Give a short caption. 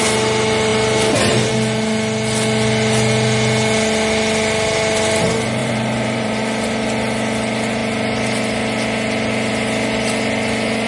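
Hydraulic rag baler's power unit running with a steady hum.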